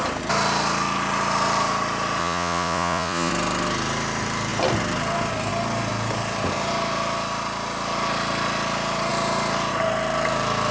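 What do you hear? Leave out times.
Split-Fire 3490 two-way log splitter's small gas engine running steadily.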